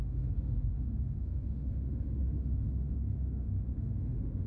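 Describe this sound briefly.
Steady low rumble of a car's engine and road noise, heard from inside the moving car's cabin.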